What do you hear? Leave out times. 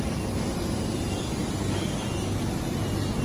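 Steady hum and rumble of enclosed automated production-line machines, with faint steady tones over an even low noise and no distinct clicks or impacts.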